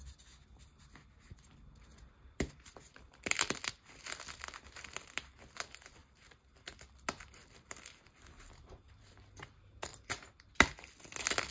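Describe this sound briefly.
Hands squeezing and crumbling gym chalk and cornstarch powder: irregular soft crunches and crackles with quieter rustling between, a few sharper crunches standing out.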